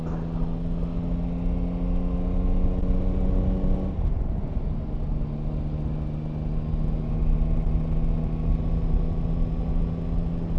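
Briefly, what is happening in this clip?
Yamaha Tracer 9 GT's three-cylinder engine heard from the rider's seat under way, over a low wind rumble.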